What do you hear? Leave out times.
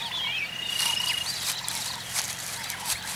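Bush ambience with birds calling.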